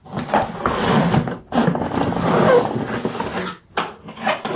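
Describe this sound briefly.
Cardboard shipping box being handled on a wooden table: scraping and rustling as it is slid and turned over.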